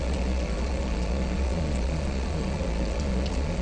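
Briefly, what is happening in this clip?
Two kittens eating minced raw duck: wet chewing and smacking with faint small clicks, over a steady low hum.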